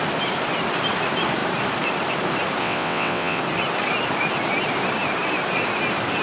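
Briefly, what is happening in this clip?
Shallow river flowing around boulders: a steady, even rush of water.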